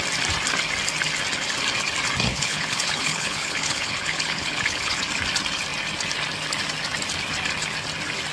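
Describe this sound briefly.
Split whole chicken frying in a little oil in a skillet: a steady sizzle with dense fine crackling as it browns.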